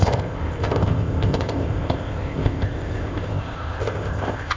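Steady low rumble of a boat's motor running, mixed with wind on the microphone, with a few light clicks and knocks. The sound drops out sharply for a moment near the end.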